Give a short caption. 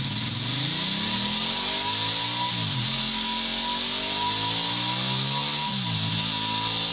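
Ducati Multistrada 1200's Testastretta V-twin running through a MIVV Speed Edge aftermarket exhaust, revving up and dropping back several times. The pitch climbs, falls off sharply, climbs again and holds steady in places.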